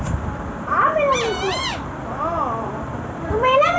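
Rose-ringed parakeet calling: several short calls that rise and fall in pitch, from about half a second in, with another call starting near the end.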